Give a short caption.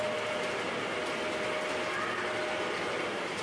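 G-scale model double-stack container train rolling past on its track: a steady running noise of wheels and motors.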